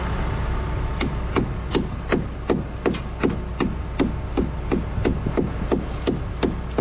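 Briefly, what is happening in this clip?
A hand framing hammer driving a nail into lumber.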